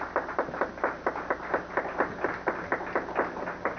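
Steady, even hand clapping in a quick rhythm, about five claps a second.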